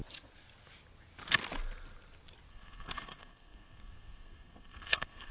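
Three sharp clicks and knocks about a second and a half apart, from handling a largemouth bass and a hand scale while the fish is weighed, over a low wind rumble on the microphone.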